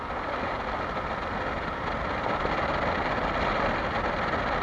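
Kawasaki Versys-X 300's parallel-twin engine running at road speed, mixed with tyre noise on loose gravel. The noise grows a little louder about two seconds in.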